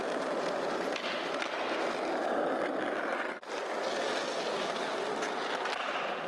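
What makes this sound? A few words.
skateboard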